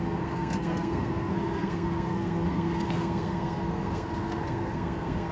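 Cabin noise inside a Boeing 737 on its landing roll: the jet engines give a steady hum over a low rumble from the runway.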